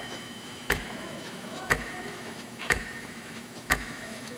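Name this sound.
clock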